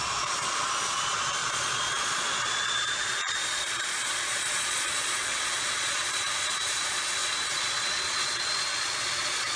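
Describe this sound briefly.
Pratt & Whitney Canada PT6A-28 turboprop starting: a turbine whine that rises in pitch as the engine spools up, holds.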